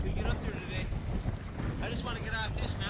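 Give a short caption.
Strong wind buffeting the microphone, with choppy lake water splashing against an inflatable kayak as it is paddled.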